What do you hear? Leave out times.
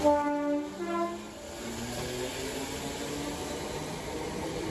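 Merseyrail Class 507 electric multiple unit pulling away from the platform.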